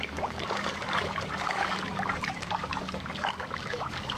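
Fish splashing and churning at the surface of a pond: a dense run of quick small splashes and water slaps.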